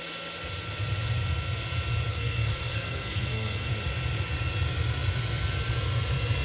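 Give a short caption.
Turbocharger-based model gas turbine being spun up by a hand-held electric blower blowing into its compressor: a steady high whine with a rising whine over it as the turbo gains speed.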